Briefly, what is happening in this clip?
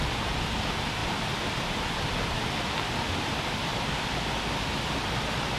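Steady rushing of flowing water, an even hiss that holds at one level with no breaks.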